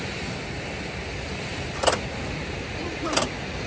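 A steady low rumble of wind buffeting the microphone, with two sharp clicks about one and a half and three seconds in.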